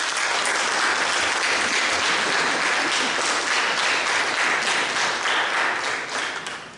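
Audience applauding. It starts all at once, holds steady and loud, then dies away about a second before the end.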